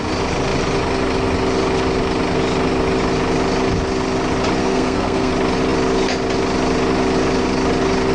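A small engine running steadily at a constant speed, its even hum settling in about half a second in, with a couple of faint clicks over it.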